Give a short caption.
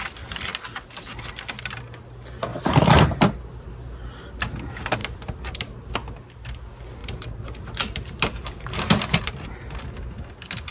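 Plastic and metal parts of a DVD player being handled and taken apart: scattered clicks, rattles and knocks.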